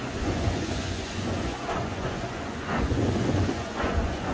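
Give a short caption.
Carpet extraction wand working a carpet.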